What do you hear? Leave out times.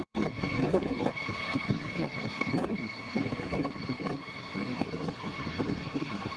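Siemens Desiro HC electric multiple unit (RRX, class 462) running, its electric drive giving a steady whine in several high tones over a rougher lower rumble.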